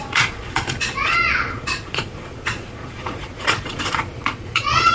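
Scattered metallic clicks and taps of a screwdriver working on an electric motor's housing during disassembly, the sharpest about a third of a second in. Two short meows from a cat cut across it, one after about a second and one right at the end.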